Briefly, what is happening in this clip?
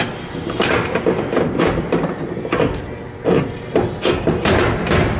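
Detroit Diesel Series 60 rocker arms and rocker shaft clinking and knocking as they are handled and slid together on a metal workbench.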